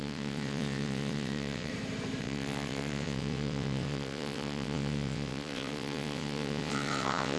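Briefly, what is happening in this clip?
Off-road buggy engine running at low, fairly steady revs, its pitch dipping and rising a little a few times, while the vehicle creeps down a steep gravel track.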